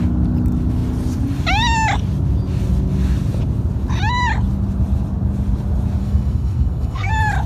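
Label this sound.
cat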